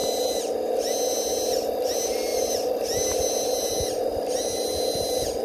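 Electric motor whine of radio-controlled trucks in short throttle bursts, about one a second, each rising and then dropping away, as the trucks pull under load on a tow line. A steady drone runs underneath.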